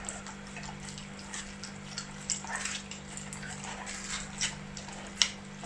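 Siberian husky puppy licking and lapping at the juicy flesh of a watermelon slice: soft, wet smacks and clicks scattered through, the sharpest near the end.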